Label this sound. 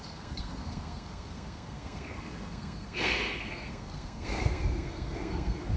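wind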